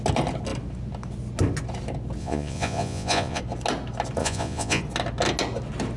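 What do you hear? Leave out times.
Scattered light clicks, taps and rubbing of metal and wire being handled: a strain relief nut threaded onto the cord at a dishwasher's metal junction box and turned with a flathead screwdriver.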